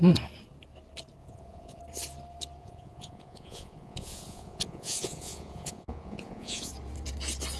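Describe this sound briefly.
Close-miked eating: chewing and lip smacks with many small clicks as grilled fish is pulled apart by hand and eaten.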